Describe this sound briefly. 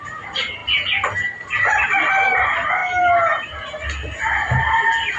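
Chickens clucking and calling.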